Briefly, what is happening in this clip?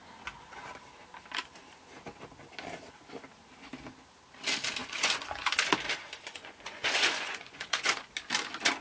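Pages of a Lighthouse 64-page stamp stockbook turned by hand: rustling and crinkling of the stiff pages and their translucent interleaving sheets, with small clicks and taps, in irregular bursts separated by short quiet gaps.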